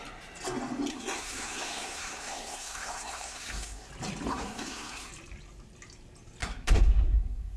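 A toilet flushing: a rush of water lasting about four seconds, with a shorter surge just after. Near the end comes a loud thump.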